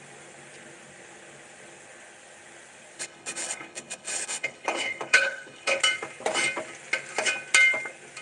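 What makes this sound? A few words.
metal utensil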